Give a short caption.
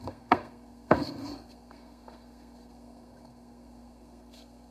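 Kitchen knife chopping avocado on a wooden cutting board.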